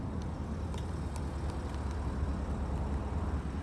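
Porsche Cayenne S 4.8-litre V8 idling, a steady low rumble, with a few light clicks.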